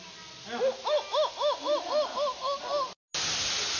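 An animal call: a series of about nine hooting notes, each rising and falling in pitch, coming quicker and fading toward the end. A sudden break near the end gives way to a steady hiss.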